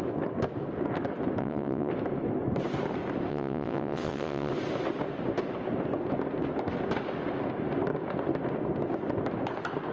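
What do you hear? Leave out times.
Fireworks rockets and firecrackers going off all around at once: a continuous rumble of overlapping distant bangs.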